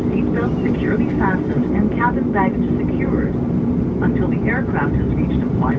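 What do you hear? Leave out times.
Bombardier Q400 turboprop engines heard from inside the cabin on landing.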